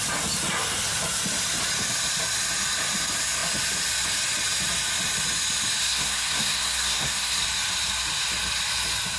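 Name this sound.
steam locomotive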